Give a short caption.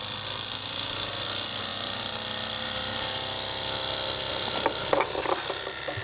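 Twin-cylinder model Stirling engine running on two alcohol-burner flames, a steady mechanical whirr and rattle of its spinning flywheel and linkages that grows slowly louder.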